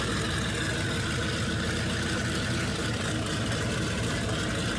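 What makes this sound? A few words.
engine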